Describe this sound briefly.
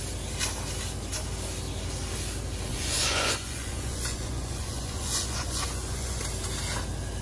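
Carpet extractor running steadily as its clear upholstery tool is drawn across a cloth car seat, sucking up dirty water with a rasping rub. Several brief, louder hisses of spray come through.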